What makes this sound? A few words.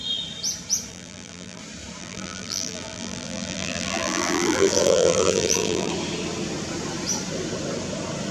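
bird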